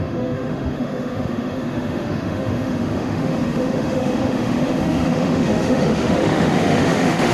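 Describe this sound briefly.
A VL80k electric locomotive and its freight train of open gondola wagons rolling past.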